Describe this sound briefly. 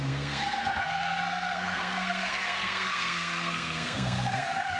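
Car driven hard through a slalom on tarmac: the engine revs rise and fall with each turn, and the tyres squeal in several long drawn-out squeals.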